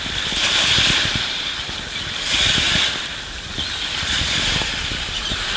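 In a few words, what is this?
waves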